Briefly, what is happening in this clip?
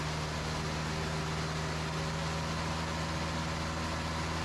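Cessna 162 Skycatcher's Continental O-200 four-cylinder engine and propeller running steadily in flight, heard inside the cockpit.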